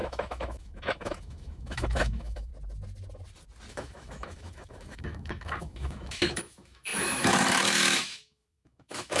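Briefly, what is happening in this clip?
Car subframe bolts being run in and tightened: scattered clicks and metal knocks from hand tools.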